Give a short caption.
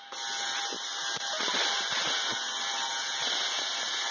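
Large Tesla coil firing, its long arcs making a loud, steady discharge noise.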